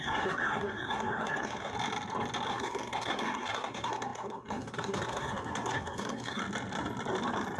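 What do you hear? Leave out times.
Metal shopping cart rattling continuously as it is pushed along a store's hard floor, its wheels and wire basket clattering.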